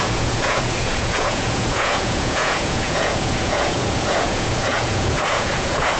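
Pet brush strokes through a Siamese cat's fur: a steady run of short scratchy swishes, about one every half-second.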